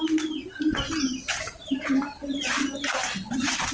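A bird cooing softly and repeatedly in the background, broken by several sharp light clicks and knocks.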